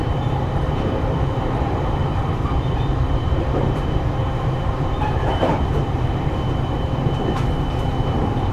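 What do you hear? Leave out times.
Running noise heard inside a JR East E721-series electric multiple unit travelling between stations: a steady rumble of wheels on rail with a faint steady high tone, and a few sharp clicks scattered through it.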